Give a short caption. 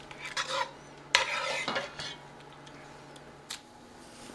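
Serving spoons scraping and clinking against a pot and a foil pan as spaghetti is spooned out: a few scattered clicks and scrapes over a faint steady hum.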